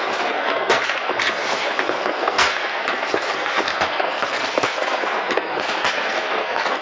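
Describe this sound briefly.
Fireworks and firecrackers going off all over a town: a continuous crackling din with many sharp bangs and pops overlapping on top.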